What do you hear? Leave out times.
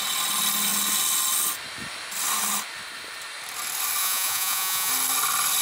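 Turning tool cutting into a laminated wooden platter blank spinning on a lathe, a hissing scrape in about seven passes with short breaks between them, as the recess in the base is cut.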